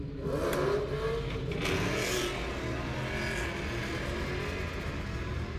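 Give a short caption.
Holden VZ SS Ute's 5.7-litre V8 running at low speed, heard from inside the cabin while the car is driven slowly.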